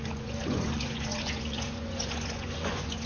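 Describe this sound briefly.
White wine poured from a glass jug over fish and vegetables in a baking dish.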